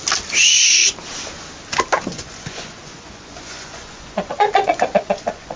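Chickens: a loud, harsh half-second squawk about half a second in, then a quick run of short clucks near the end.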